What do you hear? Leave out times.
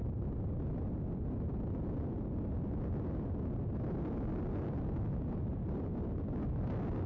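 Heavy, steady wind rushing over the microphone of a motorcycle cruising at highway speed, with engine and road noise mixed in underneath.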